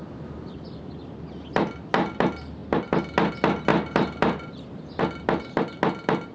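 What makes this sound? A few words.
knocking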